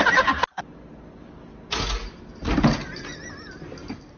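A woman laughing hard, cut off abruptly within the first second. After the cut come two short, loud noisy bursts about a second apart.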